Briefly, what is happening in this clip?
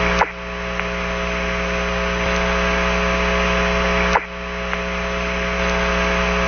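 Apollo 15 lunar-surface radio audio.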